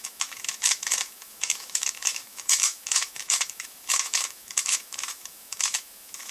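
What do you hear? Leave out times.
Rubik's Cube 3x3 being turned by hand: rapid plastic clicking and clacking of the layers, in quick bursts with brief pauses between.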